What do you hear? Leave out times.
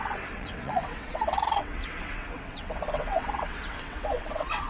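Brooding turkey hen giving many short, soft clucks in an irregular series, with thin high peeps from newly hatched chicks under her.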